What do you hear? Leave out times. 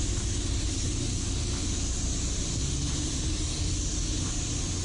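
Gravity-feed paint spray gun hissing steadily as it atomizes basecoat, with a low rumble underneath.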